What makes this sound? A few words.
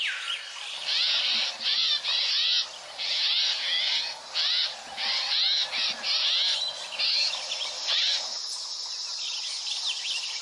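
birds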